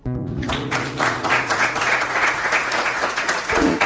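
Audience applauding, starting abruptly a moment in, with a low held chord ringing under the first few seconds.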